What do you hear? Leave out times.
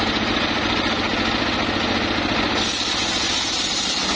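Homemade circular-saw sawmill driven by a single-cylinder diesel engine, the engine running steadily throughout.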